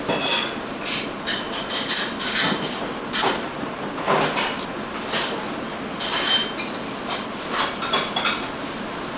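A person eating noodles and rice with chopsticks: a series of short slurps and chewing sounds, with light clinks of chopsticks against ceramic bowls and plates.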